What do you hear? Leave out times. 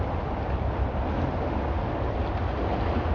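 Inlet waves surging and washing over shoreline boulders in a steady rush.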